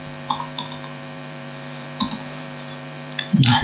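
Steady low electrical hum with a few faint computer keyboard clicks, and a short louder noise near the end.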